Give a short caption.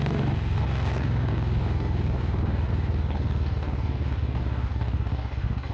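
Vintage single-cylinder motorcycle engine running hard on the road, heard close up with its rapid firing beat.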